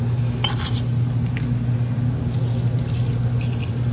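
Coarse ground black pepper sprinkled by hand onto oiled asparagus in a baking dish: a few faint, scattered soft ticks and rustles over a steady low hum.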